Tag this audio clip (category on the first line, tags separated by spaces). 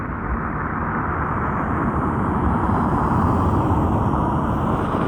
Sound effects > Vehicles
engine vehicle car